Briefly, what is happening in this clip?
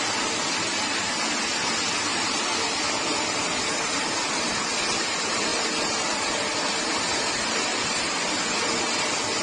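Toroidal transformer winding machine running steadily, its toothed shuttle ring spinning through the core as copper wire is wound on.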